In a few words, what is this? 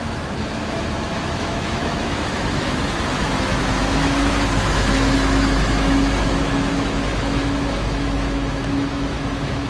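garbage truck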